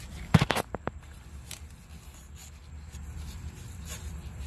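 A quick cluster of sharp clicks and knocks about half a second in, from a gloved hand handling the ABS sensor wiring and bracket at a car's front wheel hub. Then faint scraping and ticking over a low steady hum.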